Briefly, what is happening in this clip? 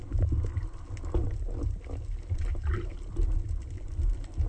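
Underwater sound heard through a camera's waterproof housing: a muffled low rumble of moving water with scattered clicks and knocks.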